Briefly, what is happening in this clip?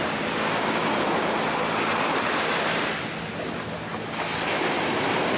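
Small waves breaking and washing up a sandy beach.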